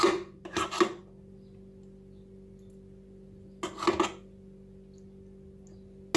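Metal spoon scraping and clinking against an aluminium foil tray while scooping meat filling, in short bursts: two close together at the start, one about three and a half seconds in, and a sharper knock near the end. A faint steady hum runs underneath.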